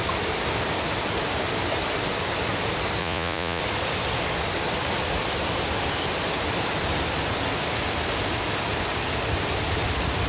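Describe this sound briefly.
Steady rain falling hard during a thunderstorm, an even hiss of rain on roofs and pavement.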